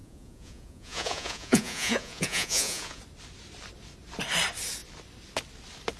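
A young man's heavy, nervous breathing: several loud breaths and sighs, the loudest about one and a half seconds in. Near the end come a few light clicks like footsteps.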